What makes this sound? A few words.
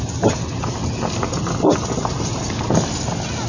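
dog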